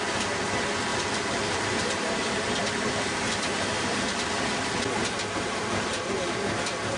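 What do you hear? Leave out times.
Ajuria threshing machine running at speed with sheaves being fed in: a steady, dense clatter and hiss of its drum, shakers and straw. A tractor engine drives it by belt underneath.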